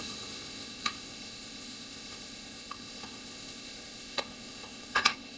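A spoon stirring meat and vegetables in an aluminium pot, giving a few light knocks against the pot, the loudest pair about four and a half seconds in, over a steady low hum.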